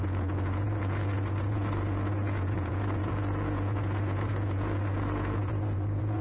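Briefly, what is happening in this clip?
A small aluminium boat's outboard motor running steadily while under way.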